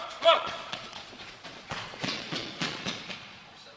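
Two short shouts near the start, then running footsteps of a sprinting ballplayer on an indoor track, a few sharp footfalls a second, growing fainter.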